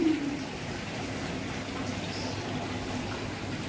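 Steady, even hiss of room noise with a faint low hum, and a short falling tone in the first half second.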